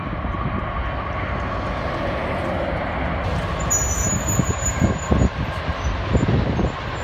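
Union Pacific freight train passing: diesel locomotives running by, then autorack cars rolling on the rails, a steady loud rumble and rush. A thin high squeal comes in about halfway through.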